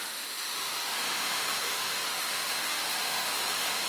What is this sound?
Recorded using a hand saw to cut plywood in a workshop.
builder, construction, construction-site, cutting, drill, hacking, hand-saw, machine, saw, shop, table-saw, tools